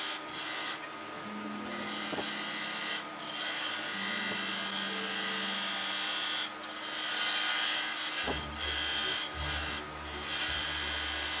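Turning tool cutting hardened epoxy putty on a bowl blank spinning on a Powermatic wood lathe: a scraping hiss in a series of passes, broken by short pauses when the tool lifts off. A low rumble joins in for the last few seconds.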